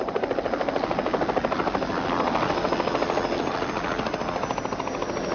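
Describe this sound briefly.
Light helicopter flying low and fast.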